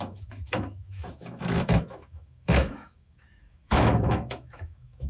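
Wooden knocks and short scrapes from a pine paint-stirring stick being wedged by hand between a cabinet's plywood back panels as a spacer. About half a dozen irregular knocks, the loudest about three and a half seconds in.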